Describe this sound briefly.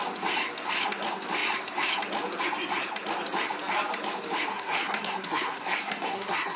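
SMT pick-and-place machine placing SMD LEDs onto a PCB panel at high speed.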